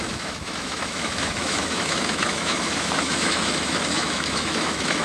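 Tractor-drawn grain binder at work cutting wheat: the tractor engine running steadily under the busy mechanical noise of the binder.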